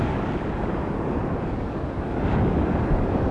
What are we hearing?
Soundscapes > Nature
WATRSurf-Gulf of Mexico Early Morning on the gulf, calm water, small waves, 6AM QCF Gulf Shores Alabama Sony M10
Early Morning on the Gulf of Mexico, breaking surf, calm waters, 6AM, summer